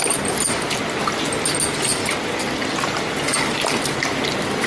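A hand squishing and mixing raw chicken pieces in a thick yogurt and spice marinade: steady wet squelching, with a scattering of light clicks.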